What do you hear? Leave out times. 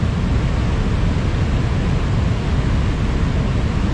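Waterfall: a steady, full rush of falling water, deepest in the low end.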